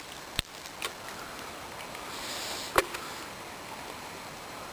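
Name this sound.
clicks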